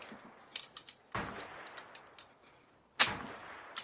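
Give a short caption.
Three sharp cracks, each trailing off in an echo.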